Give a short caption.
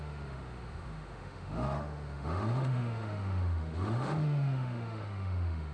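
2024 Toyota Grand Highlander's exhaust heard at the rear outlets: the engine idles.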